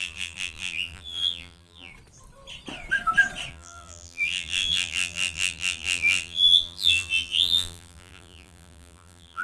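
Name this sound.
myna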